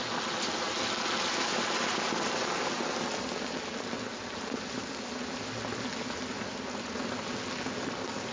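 Fish pieces deep-frying in a large karahi of hot oil: a steady sizzle with a few scattered sharp pops.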